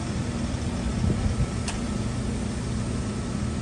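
A motor vehicle engine idling, a steady low hum, with one short click about two seconds in.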